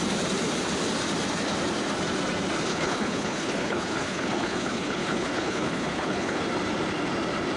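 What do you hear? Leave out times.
Steam train of locomotive 65 018 and its passenger coaches rolling past, the wheels clicking over the rail joints, the sound slowly fading as the train draws away.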